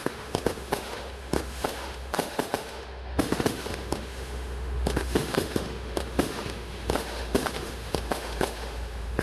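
Consumer 200-gram fireworks going off in quick succession: many sharp bangs and pops at irregular intervals, a few a second, over a low steady rumble.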